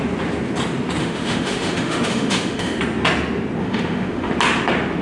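Paper rustling and crackling as a sealed kraft-paper bid envelope is handled and opened, with a sharper crackle about four and a half seconds in.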